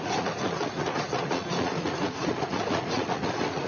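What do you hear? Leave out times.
Street procession drums, a bass drum and snare-type drums beaten with sticks, playing a fast, steady, dense rhythm.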